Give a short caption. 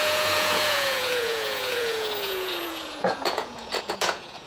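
Makita reciprocating saw cutting through a steel central-heating pipe.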